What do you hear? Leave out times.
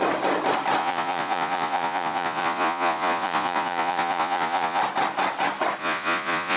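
Small belt-driven biomass briquette press running under load.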